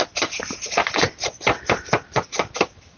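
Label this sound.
paper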